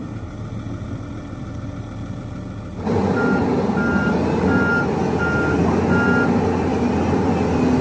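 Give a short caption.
Diesel engine of a Volvo wheeled excavator running steadily as it works.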